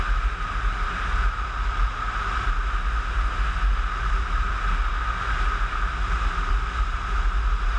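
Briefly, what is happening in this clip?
Steady wind rumble on an action camera's microphone while riding a Piaggio X9 scooter, with the scooter's engine running underneath.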